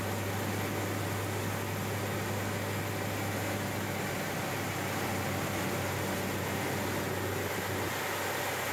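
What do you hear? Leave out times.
The GE H80 free-turbine turboprop of a DHC-3 Otter floatplane running, heard inside the cockpit.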